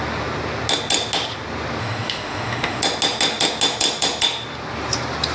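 Sharp metallic taps of a tool striking a screwdriver wedged against a rusted golf cart electric motor's end cap, used in place of a hammer to drive it loose. Three taps come about a second in, then a quicker run of about eight.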